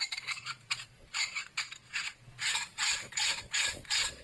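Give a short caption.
Stainless steel sev press being closed by hand: its cap turned onto the threaded barrel over the perforated disc, metal threads scraping in a quick series of short rasps.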